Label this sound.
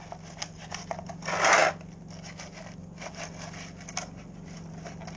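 fillet knife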